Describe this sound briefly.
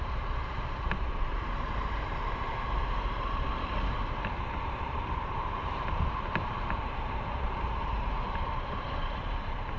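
Motorcycle running steadily while being ridden, engine and road noise mixed with a low wind rumble on the microphone, with a few short clicks.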